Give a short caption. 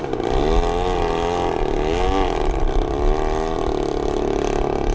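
Engine and propeller of a 3D aerobatic RC plane hanging nose-up on its prop.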